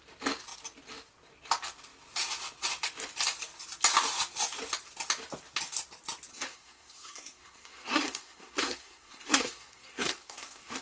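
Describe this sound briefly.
Metal spoon tapping and scraping in a stainless steel bowl of refrozen shaved ice.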